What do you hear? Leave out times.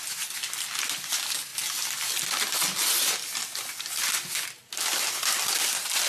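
Thick packing paper crumpling and rustling in irregular bursts as it is pulled off and unwrapped from a frying pan, with a few brief pauses.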